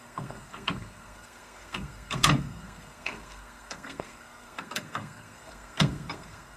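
Irregular clicks and knocks of small metal parts and a hand tool being handled while a 1960 Plymouth Fury's steering column is reassembled. The loudest knocks come about two and five and a half seconds in.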